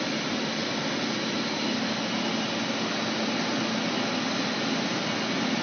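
American Standard air handler running, a steady rush of blower air with a constant low hum and a faint high whine.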